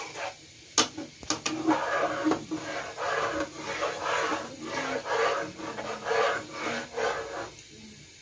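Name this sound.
spatula stirring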